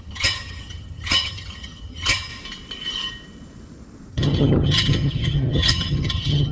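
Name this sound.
post driver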